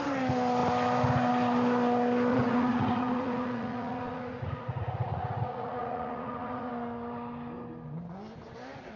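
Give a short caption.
Rally car engines at stage speed as cars pass one after another.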